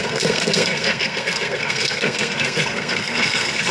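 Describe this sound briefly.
Washmatic toy washing machine's small motor turning its drum, with plastic toy cars tumbling and rattling inside.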